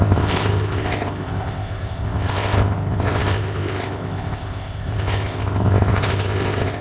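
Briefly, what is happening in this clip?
Modified tractor's diesel engine revving hard and dropping back again and again as the tractor rears up onto its rear wheels and spins in a wheelie stunt.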